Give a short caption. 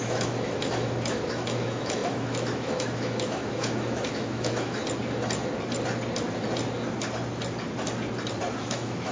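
Mechanical cuckoo clock ticking steadily and evenly, its pendulum escapement running after a repair.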